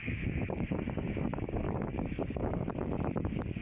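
Wind buffeting the microphone: a loud, low rumble with irregular short knocks and rustles.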